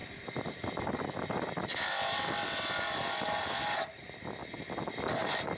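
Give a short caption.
A block of rock salt being ground against a spinning disc on a motor-driven shaft: a loud rasping grind. The rasp breaks off briefly several times while the machine keeps running underneath.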